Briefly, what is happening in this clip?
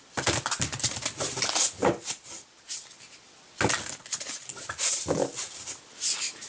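A deck of oracle cards being shuffled by hand: bursts of rustling and flicking card noise, about five rounds with short pauses between.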